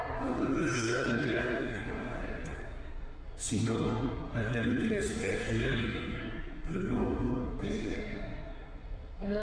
R. da Cadeia, Elvas, Portugal - Sound piece
Vasco Araujo sound piece @ Museu de Arte Contemporanea de Elvas. Recorded with a pair of primo 172 omni mics in AB stereo configuration into a SD mixpre6.